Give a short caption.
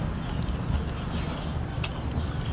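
Scattered sharp clicks of a spoon and eating.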